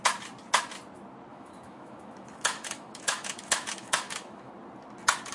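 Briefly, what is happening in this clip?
MP40-style BB gun firing a series of sharp snapping shots at irregular spacing.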